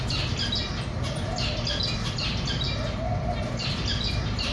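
Aviary birds chirping over and over in short high calls, with a few lower drawn-out calls in between.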